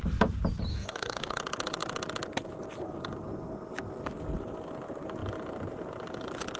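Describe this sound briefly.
A plastic car headlight lens being rubbed hard back and forth by hand with a pad and cutting compound.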